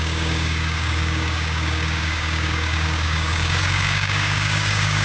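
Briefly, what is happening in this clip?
Cessna 150F's Continental O-200 four-cylinder engine and propeller running at low taxi power.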